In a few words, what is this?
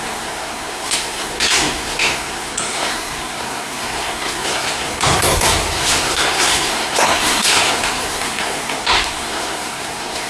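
ratchet wrench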